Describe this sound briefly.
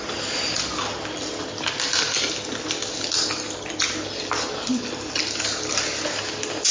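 Several people eating by hand: chewing, lip smacks and wet mouth clicks, with fingers picking at rice and meat on a banana leaf.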